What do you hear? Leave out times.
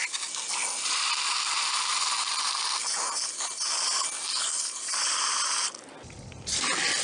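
Water spraying from a garden hose spray nozzle into a plastic ice chest, splashing onto ice and meat as it fills with water for a salt-and-sugar brine.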